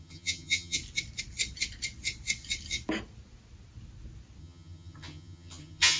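Sesame seeds being ground over the kimchi: a quick run of dry, evenly spaced clicks, about five a second, lasting some two and a half seconds. A single soft knock follows, and a short scrape comes later.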